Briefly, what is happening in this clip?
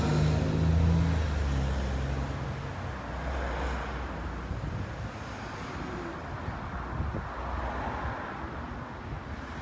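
Motor vehicle traffic.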